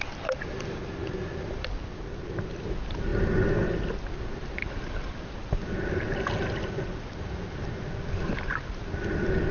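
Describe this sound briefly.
Muffled underwater sound picked up by a camera held below the surface.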